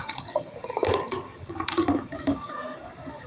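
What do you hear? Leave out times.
Thick blended oat drink poured from a blender jar into a glass.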